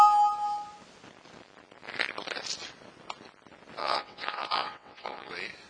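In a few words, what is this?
chime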